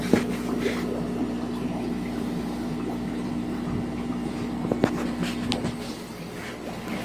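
Aquarium filtration running: a steady pump hum with trickling water, and a few light clicks.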